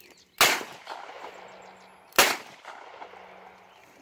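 Two revolver shots fired outdoors, about two seconds apart. Each is a sharp crack with a short fading tail.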